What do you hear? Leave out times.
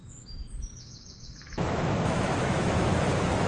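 Songbirds singing in repeated quick high phrases over a faint background rush.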